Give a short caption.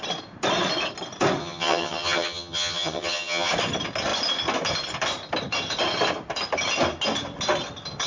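Glass bottles and jars clinking and breaking as they are tossed by hand into the onboard sorting compartments of a glass-recycling truck, a rapid clatter of impacts.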